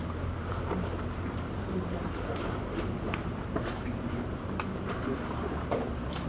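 Riot-gear arm guard being pulled on and strapped: scattered short clicks of straps and clips and rustling of the padded armour, over a steady low room hum.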